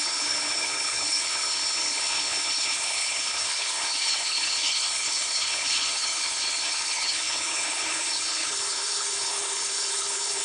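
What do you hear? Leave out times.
A few light clicks from handling a silicone mould.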